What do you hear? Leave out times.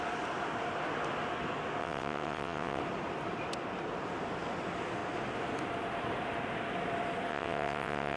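Steady city background noise, a constant rush of distant traffic, with a thin steady hum running through it and a few faint clicks.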